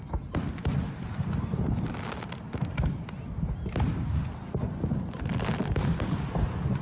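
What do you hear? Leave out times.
Aerial fireworks shells bursting one after another in a display.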